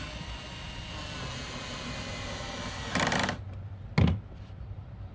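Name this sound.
cordless drill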